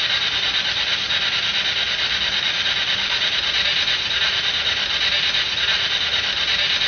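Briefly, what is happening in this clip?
SB7 spirit box sweeping through radio stations: a steady, choppy hiss of static.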